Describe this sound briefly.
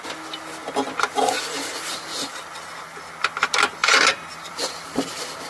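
Metal engine front cover being pushed and worked onto the engine block by hand: scattered clicks, knocks and scrapes.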